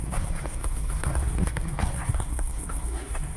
sonopoetic path, Maribor, Slovenia - walking, earings touching microphone wires
summer night in the park
July 2015